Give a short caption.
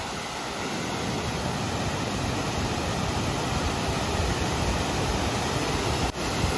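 Waterfall: water crashing down in a steady, dense rushing noise that grows slowly louder.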